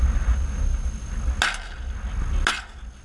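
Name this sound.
shotgun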